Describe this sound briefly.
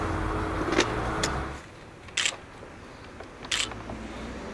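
Winter street ambience with a steady low traffic hum and a few sharp footstep clicks on the snowy pavement.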